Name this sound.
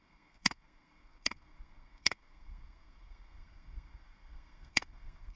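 computer mouse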